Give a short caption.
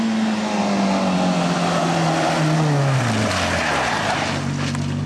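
Rally cars driven flat out on a tarmac stage, one after another. Each engine revs high and drops through gear changes as the car brakes into a bend and accelerates out.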